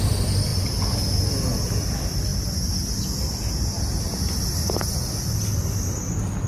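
Steady high-pitched chorus of insects, fading out near the end, over a low background hum. A single short knock about four and a half seconds in.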